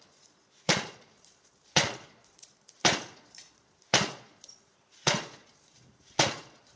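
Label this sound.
glass smashing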